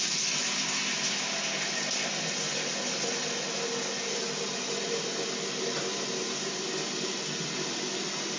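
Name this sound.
water tap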